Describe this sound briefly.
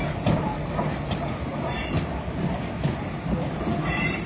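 Steam tank locomotive and its coaches passing close by, the wheels clicking and clattering over the rail joints over a steady rumble.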